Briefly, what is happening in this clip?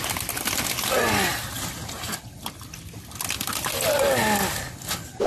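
Shallow muddy water splashing and sloshing as feet and hands churn it and water hyacinth is pulled out.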